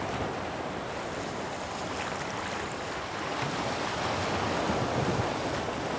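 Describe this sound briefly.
Sea waves washing in, swelling and falling.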